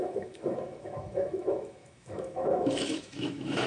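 Small plastic accessory bags and parts rustling and clicking as they are handled, with a louder crinkle about three seconds in.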